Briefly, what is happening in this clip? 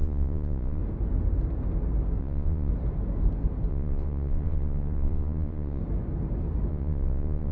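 Steady low rumble of a car driving at highway speed, engine and tyre noise heard from inside the cabin.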